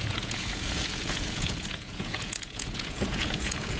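Mountain bike rolling fast down a dirt singletrack: steady tyre noise on the dirt with a low rumble, and scattered sharp knocks and rattles from the bike as it runs over bumps and roots.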